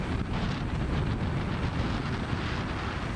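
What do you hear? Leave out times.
Wind buffeting the microphone of a moving motorcycle, a steady loud rush with the bike's engine and road noise blended in underneath.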